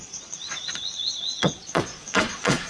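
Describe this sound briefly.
Claw hammer driving nails into wooden planks.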